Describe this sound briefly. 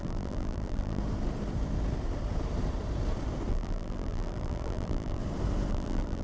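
Motorcycle riding at road speed: heavy wind rush on the microphone over the engine's drone.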